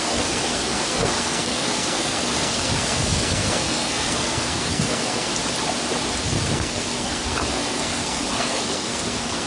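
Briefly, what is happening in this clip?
Steady, even rushing hiss of outdoor background noise, like running water or wind, with a few soft low bumps from handling.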